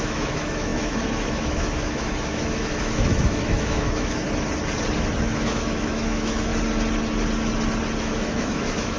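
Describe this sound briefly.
Hydraulic cardboard baler and its feed conveyor running.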